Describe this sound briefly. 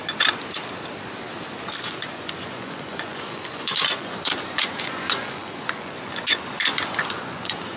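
Ratchet spanner clicking and metal tools clinking while the fuel pump's mounting bolts are tightened, one small turn at a time. The clicks come irregularly, in short clusters with quiet gaps between.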